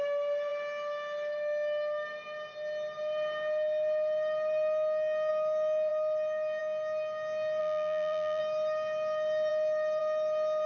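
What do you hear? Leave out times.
Model 1000A rotating outdoor warning siren sounding a steady tone.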